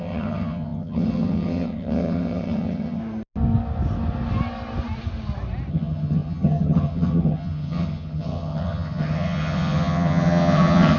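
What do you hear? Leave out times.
Rally car engine revving hard through the gears, its pitch climbing and dropping back with each shift.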